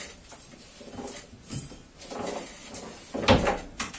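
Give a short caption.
Scale model Fowler 16 HP ploughing engine turned over by hand at the flywheel: faint clicking and rattling of its gearing and linkage.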